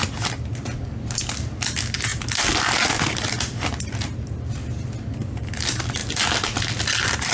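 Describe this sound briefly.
Shiny Panini Donruss Optic basketball card-pack wrappers crinkling and tearing as packs are opened, with cards shuffled onto a stack.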